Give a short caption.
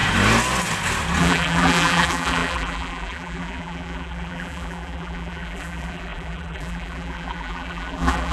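Petrol brush cutter cutting grass, its engine revving up and falling back again and again as the blade swings through the weeds.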